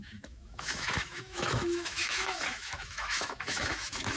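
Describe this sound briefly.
Pages of a paperback picture book being turned and handled.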